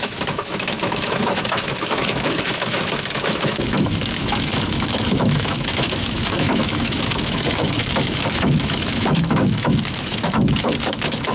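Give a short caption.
Rain and hail pelting a vehicle, heard from inside: a dense hiss full of sharp ticks and knocks.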